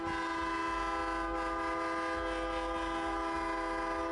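A loud air horn held in one long steady blast, several notes sounding together as a chord.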